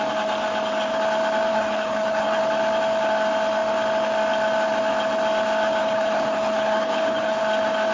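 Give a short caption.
Electric mixer-grinder (mixie) motor running at full speed, blending soaked almonds, banana and milk in the liquid jar into almond milk.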